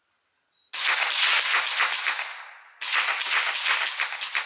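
Suppressed Ruger 10/22 takedown rifle firing .22 LR in two quick strings of shots, the first starting about a second in and the second after a short pause. The bulk ammunition sits right at the speed of sound, so about half the rounds give a sharp supersonic crack and the rest don't.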